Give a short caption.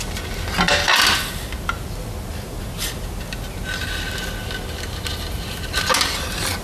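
A rusty antique tobacco cutter, steel blade on a wooden base, being handled and turned over: about half a dozen sharp knocks and clicks of metal and wood, with rustling and scraping between them.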